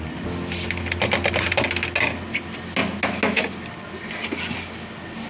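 Hands tapping and knocking on an upturned galvanized metal cake tin resting on a plate, a series of sharp metallic clicks and taps in several clusters, as the baked cake is loosened and the tin is lifted off.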